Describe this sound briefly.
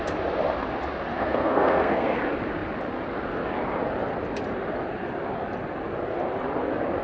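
Mitsubishi F-2's single General Electric F110 turbofan at full afterburner as the fighter climbs away after takeoff.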